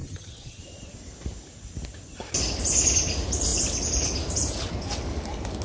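Rainforest ambience: quiet at first, then about two seconds in it turns louder, with a steady hiss and high-pitched bird-like chirps and whistles that are thickest just after the change.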